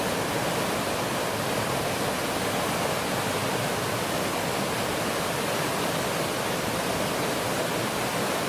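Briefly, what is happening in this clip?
Whitewater rapids of a mountain stream rushing steadily over rocks, the stream running high after days of rain.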